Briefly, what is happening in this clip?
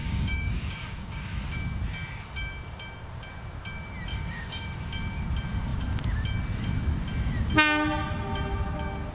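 Two blasts of a locomotive whistle approaching.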